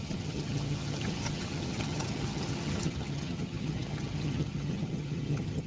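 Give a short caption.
Hurricane rain falling steadily on a wet deck and garden, a steady hiss dotted with drop ticks, with gusty wind buffeting the microphone in a low rumble.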